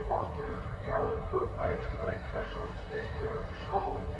Unnamed Road, Derby, UK - british motorcycle grand prix 2006 ... 125 warm up
british motorcycle grand prix 2006 ... 125 warm up ... one point stereo mic to mini disk ... commentary ...
England, United Kingdom, 2 July 2006, 09:00